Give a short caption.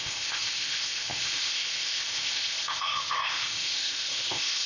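Chopped onion and garlic sizzling in butter and olive oil in a frying pan.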